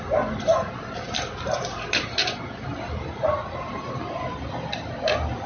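Small hard-plastic parts being handled: a scatter of light clicks and taps as a jukebox keypad's plastic receiver unit and its cable are picked up and moved.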